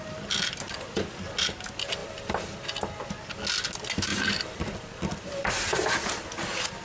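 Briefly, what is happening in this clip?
Small cardstock pieces being handled and set down on a tabletop: irregular light taps, clicks and short paper rustles.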